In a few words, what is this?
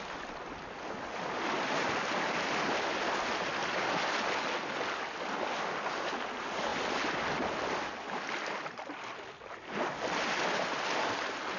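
water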